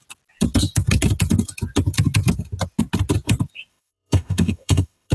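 Typing on a computer keyboard: a quick run of key clicks lasting about three seconds, a brief pause, then a few more keystrokes near the end.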